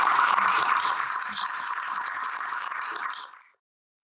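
Audience applauding, fading out about three and a half seconds in.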